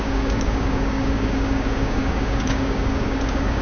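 A few faint computer mouse clicks, spaced seconds apart, over a low steady room hum.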